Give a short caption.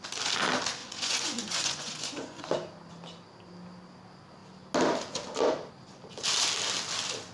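Baking paper rustling and crinkling in several short bursts as it is handled.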